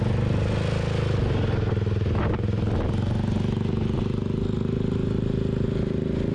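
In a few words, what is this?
car engine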